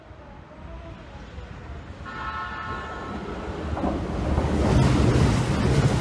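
A Keikyu express train sounds a steady horn for about a second as it approaches. It then passes through the station at about 120 km/h: a rush of wheels and air builds into a loud rumble as the cars sweep by close by.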